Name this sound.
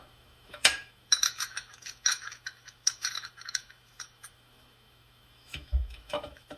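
metal parts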